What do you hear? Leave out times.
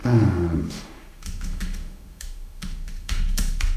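Typing on a computer keyboard: irregular key clicks, in short runs.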